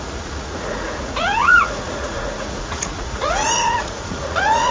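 Two-week-old kittens mewing: three short, thin, high calls, faint, the first rising in pitch and the later two arching up and down.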